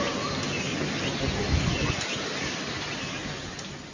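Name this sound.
ambience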